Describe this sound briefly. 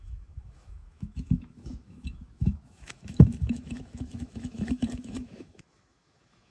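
Whole tomatoes being packed by hand into large glass jars: irregular soft knocks and thuds as they are dropped in and pushed against the glass.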